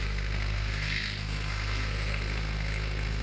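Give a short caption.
Vehicle engine and road noise heard from inside a moving vehicle, steady throughout.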